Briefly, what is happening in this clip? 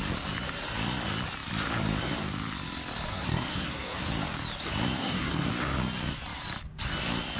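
Electric drill fitted with a mixing paddle, running to stir groundbait and crushed hemp.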